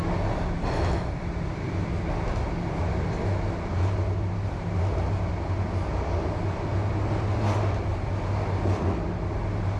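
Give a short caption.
Toronto Rocket subway train running, heard from inside the car: a steady rumble of wheels on rail with a low motor hum.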